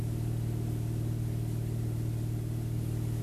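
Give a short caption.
Tow boat's engine running steadily at wake-surfing speed: a constant low drone that holds the same pitch, over a fainter hiss.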